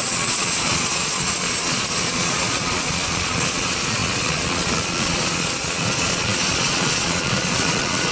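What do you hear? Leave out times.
Bell UH-1H Huey's turboshaft engine spooling up at start.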